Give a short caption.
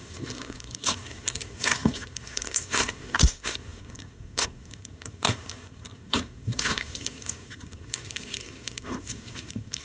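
Hands stretching and squishing crunchy slime studded with small beads: a scattered run of crackles and sharp pops, with two much louder snaps.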